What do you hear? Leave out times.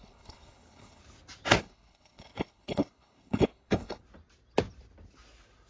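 Plastic inner liftgate trim panel of a Toyota RAV4 being struck to seat it, pushing its retainer clips home. Four sharp knocks, the last two close together.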